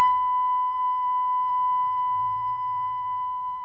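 TV test-card tone: a steady, loud, high-pitched beep of the kind played with colour bars, fading slowly, coming in just after a short burst of TV static hiss cuts off.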